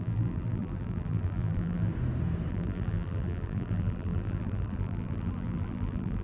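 Steady low city rumble: distant traffic and rooftop machinery blending into one continuous drone.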